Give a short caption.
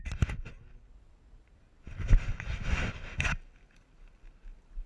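A hooked largemouth bass splashing at the water's surface as it is reeled in beside the dock.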